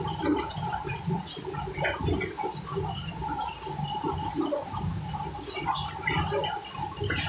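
Water churning and sloshing in the tub of an LG top-load inverter direct-drive washing machine agitating on its wash cycle, over a faint steady hum from the machine. No metal knocking from underneath: the direct-drive motor has been realigned so that its rotor no longer strikes the stator.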